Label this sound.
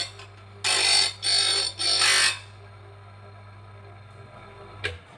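lens cutter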